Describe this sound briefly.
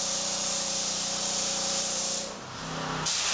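Pressure washer blasting a metal frame: a loud, steady spray hiss with a steady whine from the machine underneath.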